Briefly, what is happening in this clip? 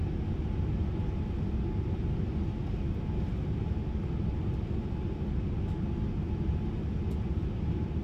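Steady cabin noise inside a Boeing 787-10 descending on approach: a low engine and airflow rush along the fuselage, with a faint steady whine over it.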